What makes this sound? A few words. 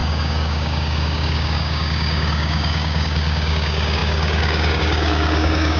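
truck engine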